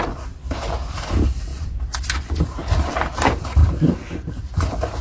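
Books and paper being handled: a hardback and its accompanying magazine moved and paged through, with soft paper rustles and several light taps and clicks.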